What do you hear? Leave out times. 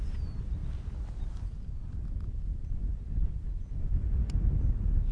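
Wind buffeting the microphone, a gusting low rumble.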